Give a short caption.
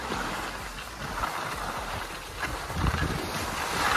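Skis scraping and carving over packed snow with wind rushing over the microphone during a downhill run.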